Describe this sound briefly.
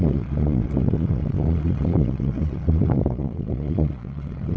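Small vintage Ford tractor engine running steadily under load as it pulls a mounted two-bottom plow through the soil.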